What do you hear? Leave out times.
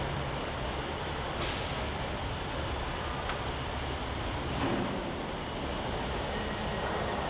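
Steady heavy engine drone with a low rumble, typical of an idling truck working at a cargo dock.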